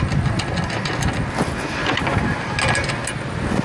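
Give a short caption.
Irregular small metallic clicks and clinks as bolts and nuts are fitted by hand into the metal mounting base of a truck bed rack upright, left loose for later adjustment.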